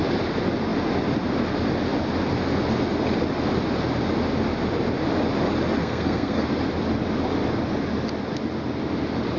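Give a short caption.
Steady wind buffeting the microphone and choppy harbour water slapping against a small boat, with a low, even engine drone underneath.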